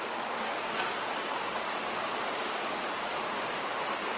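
Steady rushing of water flowing over rocks.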